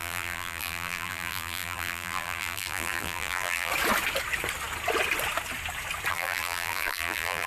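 Shallow rocky stream trickling and splashing, with scattered clicks and splashes from boots wading over wet stones.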